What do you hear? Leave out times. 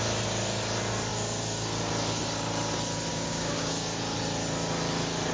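Steady hiss of compressed air and atomised paint from a gravity-feed spray gun held open through continuous passes, over a constant low hum.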